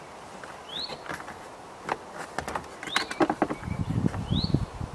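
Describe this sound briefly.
Plastic A-pillar trim panel of a Honda Civic Type R EP3 clicking and knocking as it is handled and offered up to the windscreen pillar.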